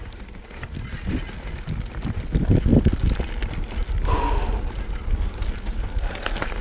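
Mountain bike rolling fast over a rocky gravel trail: tyres crunching and rumbling over stones, the bike rattling over the bumps, with wind buffeting the microphone. The rumble is loudest about two and a half seconds in.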